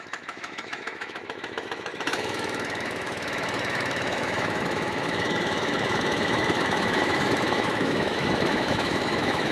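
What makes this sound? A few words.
mini bike engine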